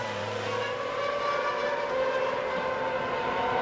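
A Toyota TF108 Formula One car's 2.4-litre V8 engine running steadily at part throttle. Its note rises a little over the first couple of seconds, then holds.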